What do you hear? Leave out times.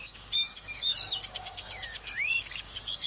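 Birds chirping and singing, many short overlapping calls in a steady chorus.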